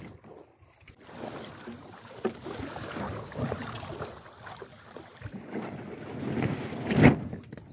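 Water swishing and splashing along the hull of a Wayfarer sailing dinghy under way, with wind on the microphone. A short loud thump about three-quarters of the way through.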